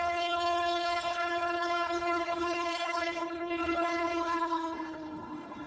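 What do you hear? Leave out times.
WAP-7 electric locomotive sounding one long horn blast as it comes in at speed.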